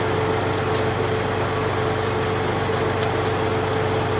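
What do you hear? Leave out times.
Air compressor running steadily to drive the chemical pump while pre-treatment is sprayed: an even mechanical hum with one constant mid-pitched tone.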